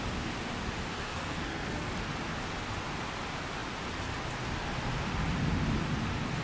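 Heavy thunderstorm rain pouring steadily, an even hiss, with a short low rumble right at the start.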